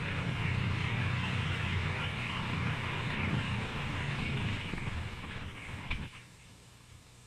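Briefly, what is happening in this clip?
Light single-engine propeller aeroplane's piston engine running at low power after touchdown, a steady rumble with a hissing edge.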